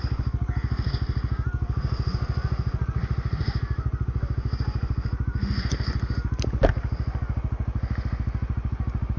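Honda CBR150R's single-cylinder four-stroke engine running steadily at low speed with an even, fast beat, with no revving. A sharp click about six and a half seconds in.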